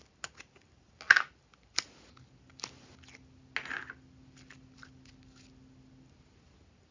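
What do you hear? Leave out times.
A plastic capsule ball being opened with a string of sharp clicks and snaps.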